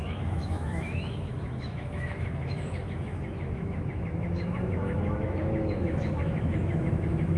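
Songbirds calling outdoors: two quick rising chirps, then a long rapid trill of evenly spaced notes lasting about five seconds, over a steady low background rumble.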